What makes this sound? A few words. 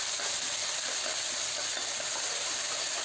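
frying food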